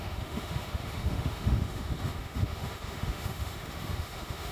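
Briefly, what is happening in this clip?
Woodland Mills HM126 portable sawmill's gas engine running steadily.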